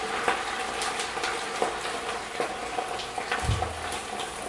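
Wet broccoli rabe sizzling and crackling in hot oil in a cast-iron pot, the water on the leaves flashing into steam; a low thump about three and a half seconds in.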